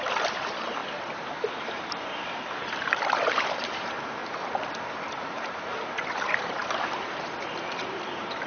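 Water swishing and splashing against a small boat as it moves along, swelling louder three times, about three seconds apart.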